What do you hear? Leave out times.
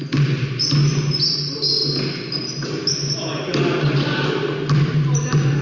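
Pickup basketball on a hardwood gym floor: the ball bouncing and sneakers squeaking in many short, high chirps, with players' voices echoing in the large hall over a steady low hum.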